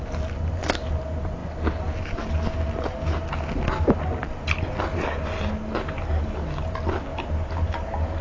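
Chewing and mouth noises of a man eating chicken curry and rice by hand, with scattered short clicks, over a steady low hum.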